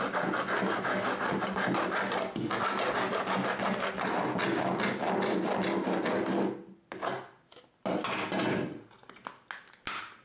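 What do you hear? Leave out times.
A plastic cream cheese tub handled and tapped on a wooden table.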